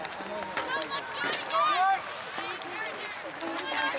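Voices calling out around a girls' soccer game, too distant or brief for words to be made out, with one loud, high shout about two seconds in.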